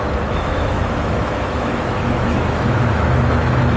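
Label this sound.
road traffic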